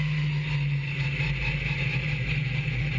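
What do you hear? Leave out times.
Brisca F1 stock car's V8 engine running steadily under way in a race, heard from a camera mounted on the car.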